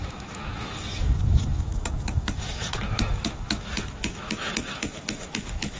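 Farrier's driving hammer tapping a horseshoe nail through a steel shoe into the hoof wall: quick, even taps, about four a second, starting about one and a half seconds in.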